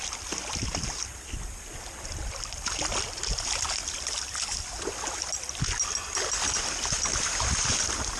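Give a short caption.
Wind on the microphone and small waves lapping at the shore.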